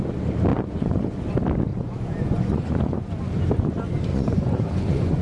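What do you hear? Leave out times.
Wind buffeting the microphone in uneven gusts on the open deck of a tour boat, over a low rumble of the boat moving through the water.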